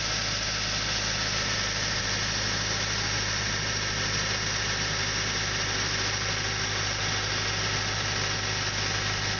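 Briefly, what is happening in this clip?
Mobile boat hoist's engine running steadily with an even hum as it lowers a yacht in its slings.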